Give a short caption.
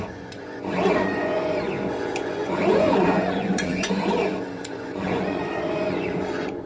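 TVM802A desktop pick-and-place machine running.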